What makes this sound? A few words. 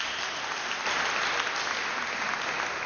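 applause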